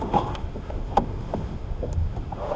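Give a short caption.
Small blue catfish splashing at the surface beside the boat while held on the line, with water slapping and occasional sharp knocks against the hull. A steady low rumble of wind on the microphone underneath.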